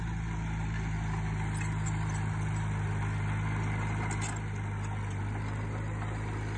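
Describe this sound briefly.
Diesel engine of heavy earthmoving machinery running steadily.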